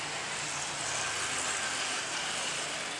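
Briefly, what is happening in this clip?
Jet engine noise from an Airbus A320neo with CFM LEAP-1A engines as it touches down and rolls out on the runway. It is a steady rush with a faint whine, swelling and easing several times.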